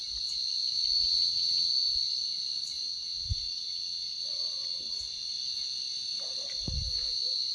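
Night insect chorus: a steady, unbroken high-pitched trilling from many insects. A couple of soft low thumps sound about three and six and a half seconds in.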